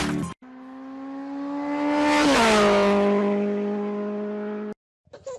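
A car engine passing by at speed: its steady tone swells to loudest about two and a half seconds in and drops in pitch as it goes past, then cuts off suddenly.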